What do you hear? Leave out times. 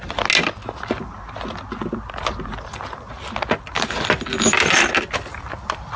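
Handling noise close to the microphone: clicks and rustling as hands work a small cardboard box and a sheet of lined paper.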